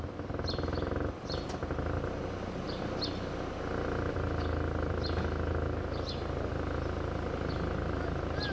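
A steady vehicle engine hum, which gets louder about four seconds in, with small birds chirping repeatedly over it.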